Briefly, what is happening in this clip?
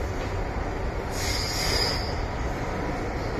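MTR Island Line M-Train running between stations, heard from inside the carriage: a steady rumble of wheels and running gear.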